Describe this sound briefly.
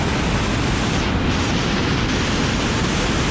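Whitewater of the Merced River rushing down a boulder cascade.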